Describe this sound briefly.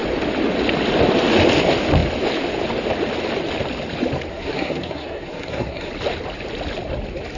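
Creek water rushing and splashing around a kayak through a shallow riffle, heard close at the waterline.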